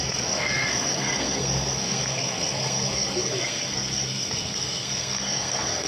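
Many crickets chirping together in a steady, rapidly pulsing high-pitched trill.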